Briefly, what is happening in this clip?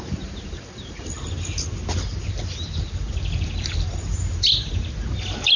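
Small birds chirping and tweeting now and then over a low steady rumble.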